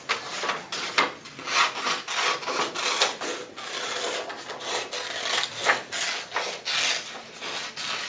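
Scissors cutting black construction paper in a run of irregular snips, with the sheet rustling as it is turned between cuts.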